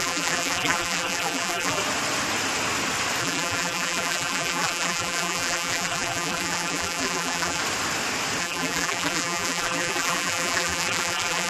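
Heavy rain falling steadily on wet ground, an even, unbroken hiss with no let-up.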